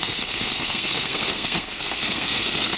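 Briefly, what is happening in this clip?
Ground fountain firework spraying sparks, a steady loud hiss with scattered small crackles.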